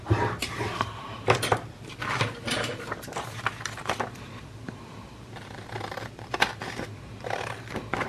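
Paper being handled and cut with scissors: irregular rustles, taps and snips of cardstock over a faint steady hum.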